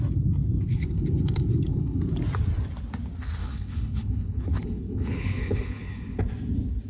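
A small metal hand tool scraping and picking at crumbly rock and grit, with many light clicks and two sharp taps of metal on stone about five and a half seconds in, over a steady low rumble.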